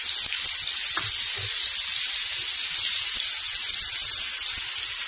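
Chopped onions and whole baby onions frying in about a spoonful of hot oil in a non-stick pan: a steady sizzle, mostly high hiss, with a few faint ticks.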